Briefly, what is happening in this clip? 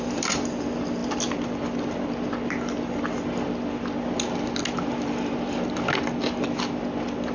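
Close-up eating sounds of a person eating spicy instant noodles: chewing and slurping with a dozen or so short, sharp crunchy bites scattered through, over a steady low hum.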